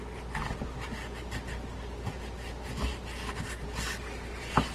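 Gloved fingers rubbing and handling the metal spool of an Olympic Zebra 4000 spinning reel: faint scratchy rubbing with scattered light clicks and one sharper tap near the end.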